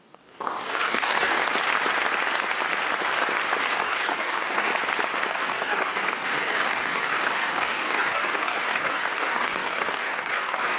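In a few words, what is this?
applause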